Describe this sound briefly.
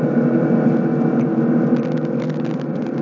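2016 Cadillac CTS-V's supercharged 6.2-litre V8 at full throttle in fourth gear, heard from inside the cabin, its note rising steadily as the revs climb. Scattered rattling clicks from a loose camera mount run over it.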